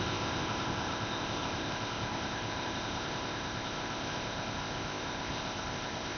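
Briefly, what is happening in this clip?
Vacuum cleaner motor running continuously at one speed: a steady whine over a rush of air, with no change in pitch or loudness.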